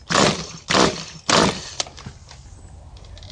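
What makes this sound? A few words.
pull starter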